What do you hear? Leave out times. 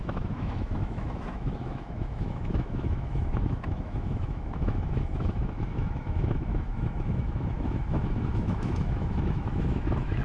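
Tramper all-terrain electric mobility scooter driving over a rough dirt and gravel track: a steady rumble from the tyres on the ground, with many small knocks from the bumps.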